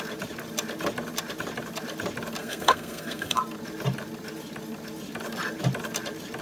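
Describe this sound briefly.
Computerized sewing machine (Ellisimo II) stitching steadily through a ruffle and towel.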